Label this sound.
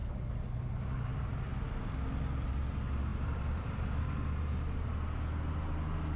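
truck engine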